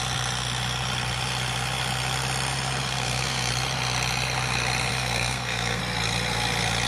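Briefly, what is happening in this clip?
Kubota M7040SU tractor's four-cylinder diesel engine running steadily under load as it pulls a disc plough through dry ground.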